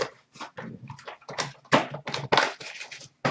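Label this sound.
card pack wrapper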